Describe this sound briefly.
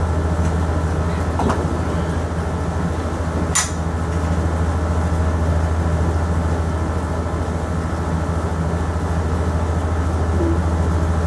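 Steady low hum of room background noise.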